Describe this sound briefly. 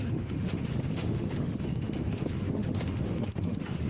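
Bicycle rolling along a gravel trail: the tyres crunch over loose gravel, a steady low rumble with scattered small clicks throughout.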